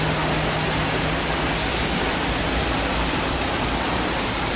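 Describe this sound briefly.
PVC wire-coating extrusion line running: a loud, steady hiss with a faint low motor hum underneath.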